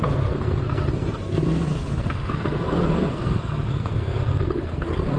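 Motorcycle engine running under load on an off-road ride, its revs rising and falling.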